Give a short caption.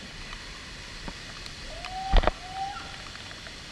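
Scattered clicks and knocks of boots and rope-descent gear against rock during a rappel.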